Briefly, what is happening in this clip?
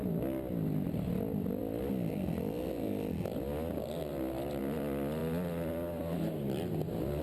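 Motocross dirt bike engine under race load, revving up and falling back over and over as it accelerates out of corners and shifts gears. Loud and harsh through an action camera's microphone.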